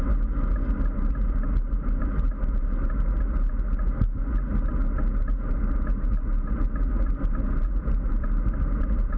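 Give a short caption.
Steady rush of wind and tyre noise on a bike-mounted GoPro's microphone while riding at speed on asphalt, a loud unbroken low rumble.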